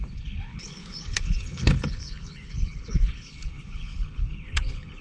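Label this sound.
fish splashing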